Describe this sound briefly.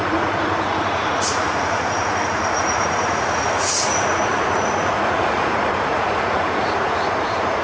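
Stationary EMD GT38AC diesel-electric locomotive idling steadily, with sharp hisses of compressed air from its air brake system.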